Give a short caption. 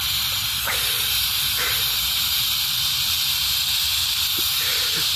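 Black smoke bomb hissing steadily as it pours out smoke.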